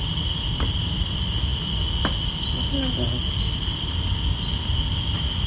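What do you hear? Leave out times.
Insects trilling steadily in several even, high-pitched tones over a low rumble.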